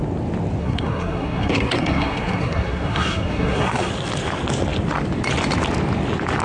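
Footsteps on gravel and dirt, an irregular run of crunches with a few sharper ones about two seconds in, over a steady low rumble.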